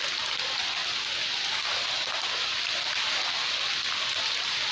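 Steady hiss of falling water in a wet forest, with scattered faint ticks.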